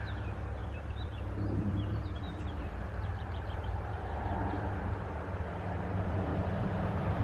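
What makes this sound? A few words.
vehicle engine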